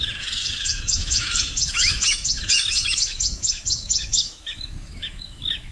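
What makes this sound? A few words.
bird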